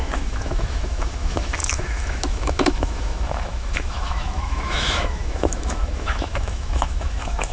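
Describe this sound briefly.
Eating rice and curry by hand: fingers mixing and squishing rice against a steel plate, with irregular wet mouth clicks and chewing.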